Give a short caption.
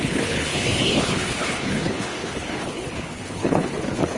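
Busy urban high-street ambience.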